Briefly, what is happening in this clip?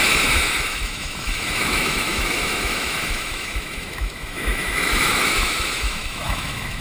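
Small sea waves breaking and washing up the sand.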